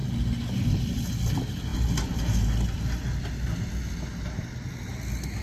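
An engine running steadily with a low hum, with a few light clicks over it.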